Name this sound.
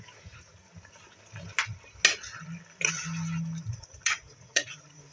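spoon in pan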